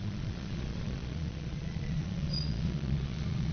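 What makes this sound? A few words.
rumble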